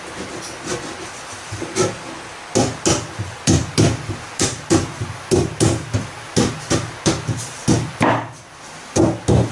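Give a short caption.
Hard wooden knocks and clacks as a pine board and the bed frame's slats are shifted and set into place.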